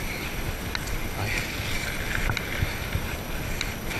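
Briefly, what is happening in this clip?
Salsa Bucksaw 2 full-suspension fat bike rolling over a dirt trail.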